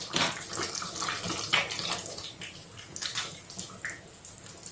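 Noodle soup simmering in a stainless steel pot: faint, irregular bubbling and small pops of the broth, with a ladle stirring through it near the end.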